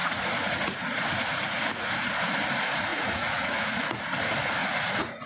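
Fast-flowing mountain stream and small waterfall rushing over rocks, a loud steady noise.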